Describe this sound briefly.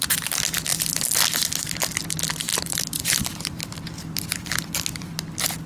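Foil wrapper of a Momentum football trading card pack being torn and peeled open by hand.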